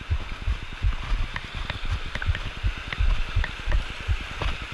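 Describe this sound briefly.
Mountain creek rushing and splashing steadily over rocks, with a constant low buffeting rumble on the microphone and a few sharp knocks.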